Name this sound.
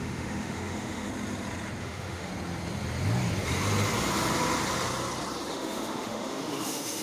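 train and traffic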